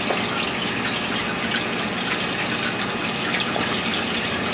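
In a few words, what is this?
water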